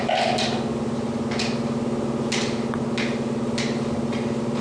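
Stirring stick scraping the inside of a clear plastic mixing cup to get the last of the coating out: a few faint short scrapes and a light click about three seconds in, over a low steady hum.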